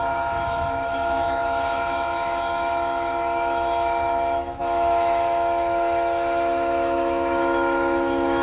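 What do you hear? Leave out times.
G8 diesel locomotive sounding its horn.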